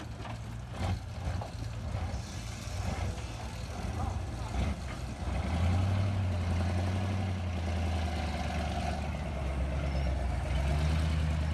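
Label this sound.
truck engine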